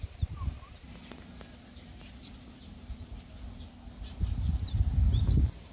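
Small birds chirping in short, high calls, with two bursts of low rumbling on the microphone, the longer and louder one about four and a half seconds in. A low steady hum runs between them.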